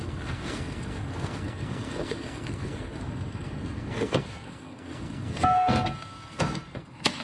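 Steady low rumble of the shop, with a few sharp knocks and clinks of tools and hub parts being handled during work on a tractor's front planetary hub, and a brief squeak about five and a half seconds in.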